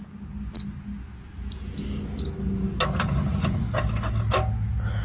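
A few scattered metallic clicks and clinks of a wrench on the oil-pan drain plug as it is tightened after an oil change, with the loudest click a little over four and a half seconds in, over a low steady hum.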